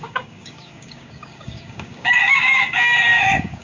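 A rooster crows once, a call of about a second and a half starting a little past two seconds in. Before it there are only a few faint clicks.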